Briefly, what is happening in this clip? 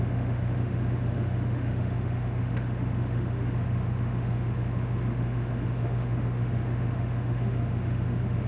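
A steady low hum with an even hiss above it.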